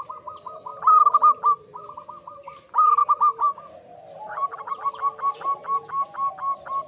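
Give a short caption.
Male zebra dove (perkutut) singing.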